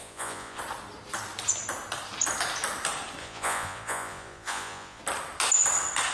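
Table tennis rally: the celluloid-type ball clicking off bats and table in a quick, even rhythm of about two to three hits a second, starting about half a second in. One sharper, louder hit comes about five and a half seconds in.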